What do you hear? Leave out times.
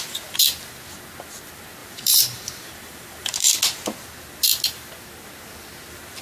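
Small parts of a Shimano TLD 30 two-speed reel clicking and scraping as they are fitted onto the handle shaft during reassembly: a handful of short, irregularly spaced clicks.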